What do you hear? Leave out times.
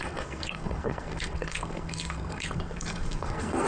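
Close-miked eating sounds: crunchy bites and chewing of crispy karaage fried chicken, later mouthfuls of rice and beef from a curry bento.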